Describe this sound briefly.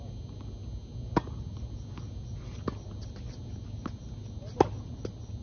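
Tennis ball on a hard court: two light bounces as the server readies.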